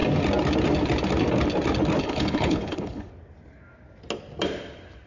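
Treadle-driven flat-bed sewing machine stitching leather: a rapid, steady clatter of stitches that stops about two and a half seconds in, as the stitching halts at a corner. Two sharp clicks follow near the end, about a third of a second apart.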